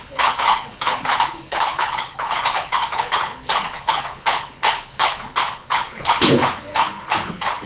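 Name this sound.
clip-clop percussion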